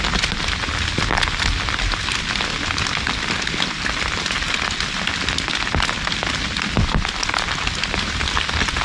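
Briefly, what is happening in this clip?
Rain falling on an umbrella: a steady hiss with frequent sharp hits of single drops.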